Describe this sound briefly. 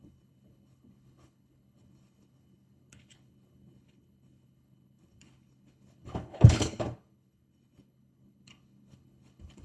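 Scattered clinks and scrapes of a table knife against a ceramic serving platter.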